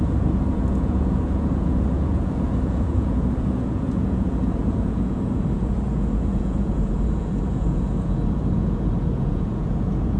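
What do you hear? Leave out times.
Steady low rumble of a car driving along: engine and tyre noise.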